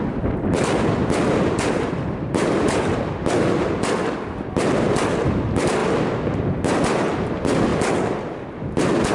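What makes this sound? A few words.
fireworks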